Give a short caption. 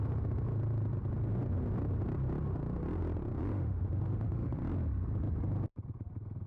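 Pit bike engines running loudly and steadily.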